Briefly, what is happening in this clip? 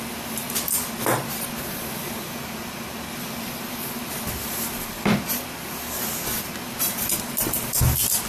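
A few scattered sharp clicks and taps over quiet room tone.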